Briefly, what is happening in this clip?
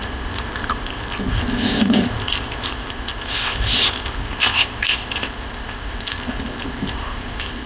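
Close-miked chewing of spicy pork trotters: wet mouth clicks and smacks scattered throughout.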